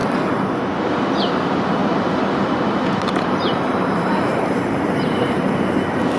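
Steady railway-station background noise on a platform, with three short, high, falling chirps and a single click about halfway through.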